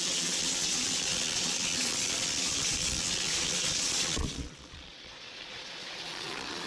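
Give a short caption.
Water running from a newly installed three-handle tub and shower faucet.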